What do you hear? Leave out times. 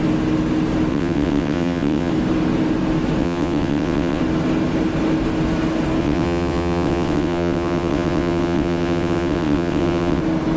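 Intercity bus engine running at highway speed with steady road noise, heard from inside the cabin at the front.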